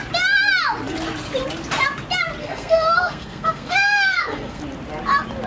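Three short high-pitched cries, each rising and then falling in pitch, with water sloshing underneath.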